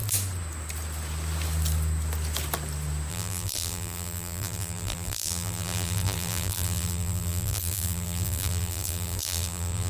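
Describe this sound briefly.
Small wood campfire crackling.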